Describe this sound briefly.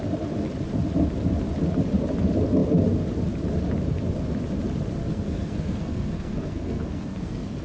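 Thunderstorm: two long rolls of thunder in heavy rain.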